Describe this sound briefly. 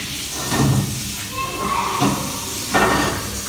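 Kitchen tap running into a sink during dishwashing, with dishes clinking now and then.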